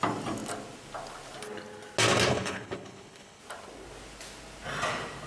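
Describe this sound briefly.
Small metal clicks and knocks from handling a throttle cable end and its aluminium lever fitting.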